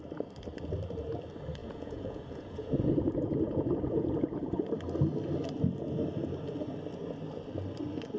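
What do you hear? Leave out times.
Underwater ambience: a steady bubbling, gurgling water noise with scattered faint clicks.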